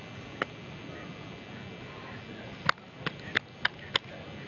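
Steady outdoor background noise with a few sharp clicks, then a quick run of five near the end, the last four evenly spaced about three a second.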